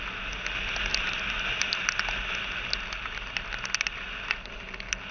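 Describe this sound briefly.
Dirt bike riding along a rough dirt track, its engine running steadily under a constant rush of wind on the rider's camera microphone, with many small clicks and crackles throughout.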